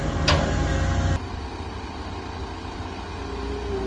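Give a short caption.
Large engines idling steadily.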